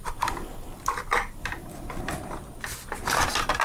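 Plastic housing parts of a Dyson V10 cordless vacuum being turned and fitted together by hand: scattered light clicks and scrapes, getting busier about three seconds in.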